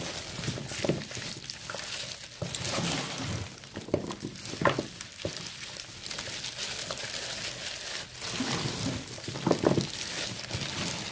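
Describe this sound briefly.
Wet squishing and crinkling of green onions being tossed and rubbed by a plastic-gloved hand in thick red chili-pepper seasoning in a plastic basin, in irregular strokes.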